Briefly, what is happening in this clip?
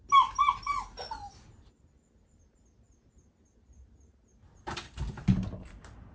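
Shiba Inu giving an anxious high nasal whine, three short notes and a falling one.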